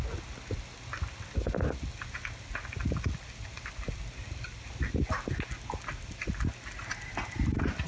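Kitchen handling sounds while preparing a pizza: irregular light taps, clicks and rustles of hands, a spoon and paper on the counter, with louder rubbing bursts about one and a half seconds in and near the end. A low steady hum runs underneath.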